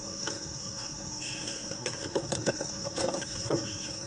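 Scattered light metallic clicks and clinks of a wrench being worked on car battery fasteners, most of them in the second half. A steady high insect chirring runs behind them.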